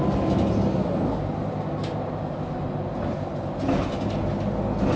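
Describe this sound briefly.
Ride inside a 2008 Mercedes-Benz Citaro G (O530G facelift) articulated diesel bus: the engine and drivetrain run steadily, with a whine that rises and falls as the bus speeds up and slows, and occasional rattles from the body.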